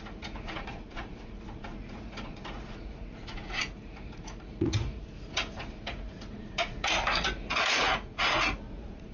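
Soft scattered clicks of hands working in a steel PC case, then a cluster of louder metal clinks and rattles between about six and a half and eight and a half seconds in, while the expansion-slot bracket is handled.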